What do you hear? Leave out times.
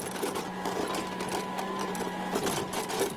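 CAT 308 mini excavator running and working, a steady engine and hydraulic drone with frequent clanks and knocks from the machine.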